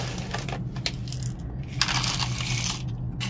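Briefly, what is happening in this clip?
Masato grit poured from a plastic scoop into small plastic nursery pots, rattling and hissing as it lands. There are three pours.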